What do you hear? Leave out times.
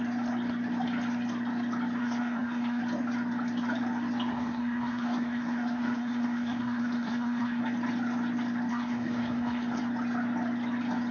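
Steady background hum with a constant low tone over an even hiss, unchanging throughout.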